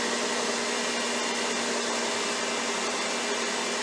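Electric stand mixer running steadily, its whisk whipping a cream mixture in a stainless steel bowl until it thickens: an even motor hum and whir.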